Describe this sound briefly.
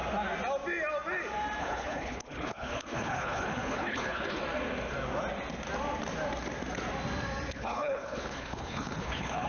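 A basketball being dribbled on a hardwood gym floor, with voices of players and onlookers.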